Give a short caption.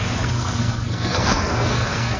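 Motorboat engine idling close by, a steady low hum.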